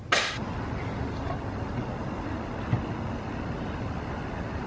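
Steady low rumbling outdoor background noise, with a short sharp click about a third of a second in and a smaller one near the middle.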